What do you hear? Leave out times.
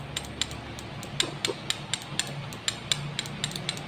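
Spark plug on a CDI test rig snapping as the CDI is fired over and over.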